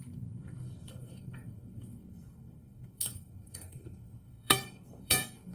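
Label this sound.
spoon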